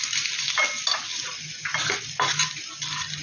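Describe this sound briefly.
Fried chicken sizzling in hot oil in a frying pan while a wooden spatula scrapes and knocks the pieces out into a bowl: a steady hiss under a string of short scrapes and knocks.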